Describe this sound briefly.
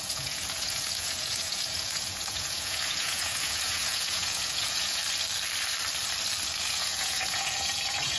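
Marinated pork loin searing in hot grapeseed oil in a wide frying pan: a loud, steady sizzle that starts abruptly as the meat goes into the pan.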